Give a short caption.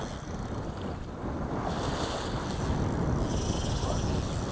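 Wind buffeting the microphone over small waves washing onto a sandy shore, with patches of higher hiss as the water surges.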